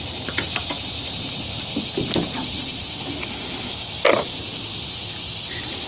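Two sharp clicks about two seconds apart, with a few fainter ticks before them, as small tools and parts are handled while the fuel line is freed from a riding mower's carburetor. Under them is a faint steady outdoor hiss.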